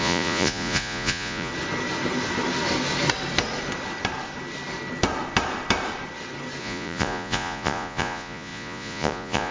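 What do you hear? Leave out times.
Power hammer striking a hot titanium bar held in tongs: a fast run of repeated heavy blows.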